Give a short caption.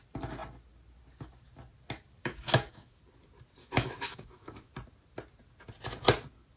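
Cardboard jigsaw puzzle pieces sliding, tapping and being pressed together on a hard tabletop.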